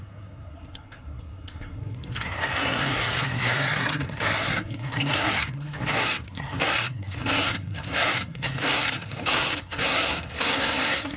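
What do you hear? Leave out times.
Electric double-blade ice crusher running and crushing ice, a motor hum under rapid crunching and cracking of ice.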